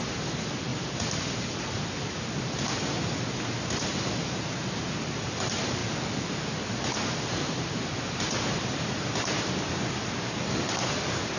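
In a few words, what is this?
clicks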